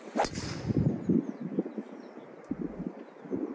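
TaylorMade Stealth driver striking a golf ball off the tee: one sharp crack under half a second in.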